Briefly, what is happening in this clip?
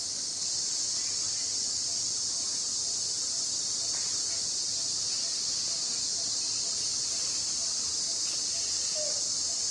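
A steady, high-pitched insect chorus drones without a break, with a few faint short chirps over it.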